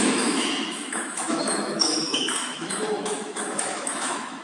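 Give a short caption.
Table tennis rally: the ball clicking sharply off rackets and the table in a quick back-and-forth exchange, many hits each with a short high ring.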